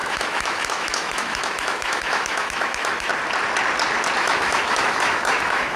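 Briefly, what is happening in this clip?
Audience applauding in a hall.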